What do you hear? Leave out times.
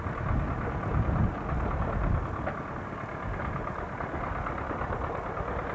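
Diesel engine of an orange farm tractor running as it tows a flatbed trailer along a dirt road.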